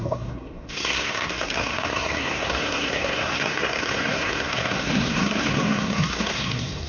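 Water from a boat's shower sump pump gushing out of a through-hull outlet in a steady flow. It starts about a second in and eases off near the end.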